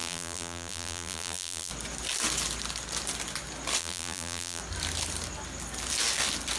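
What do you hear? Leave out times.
Packaging and paper being handled in a cardboard box.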